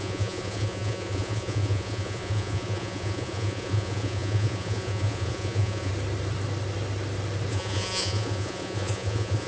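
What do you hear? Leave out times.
Steady low electric hum of a running kitchen appliance, such as a cooktop or extractor fan, held at one pitch.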